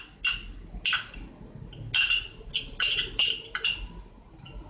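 A metal spoon clinking against kitchen utensils: about a dozen sharp, ringing clinks at an irregular pace.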